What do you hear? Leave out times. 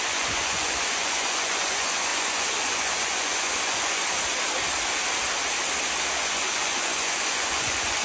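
Waterfall cascading over rock terraces: a steady rush of water.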